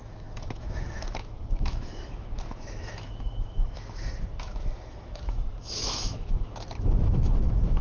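Moonwalkers Aero motorised shoes rolling over asphalt with each stride, their plastic front wheels making a clacking rumble that grows louder about six and a half seconds in as the wearer reaches the camera.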